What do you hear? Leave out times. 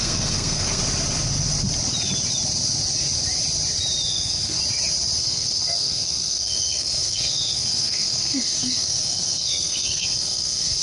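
Steady high-pitched insect chorus of crickets or cicadas.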